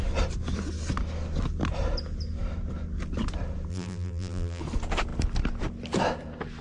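Footsteps of hikers on rough canyon ground: irregular steps and scuffs.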